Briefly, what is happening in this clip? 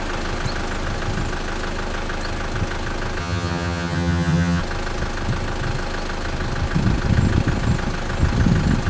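A motor vehicle engine idling steadily with a low, even hum.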